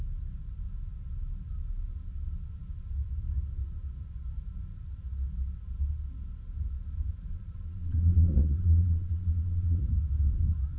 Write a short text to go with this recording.
contact microphone on a piece of armature found on the top of the mountain